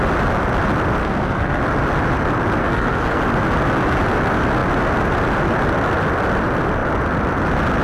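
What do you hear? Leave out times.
Loud, steady rush of wind and motor noise picked up by the onboard camera of an FPV model aircraft in flight.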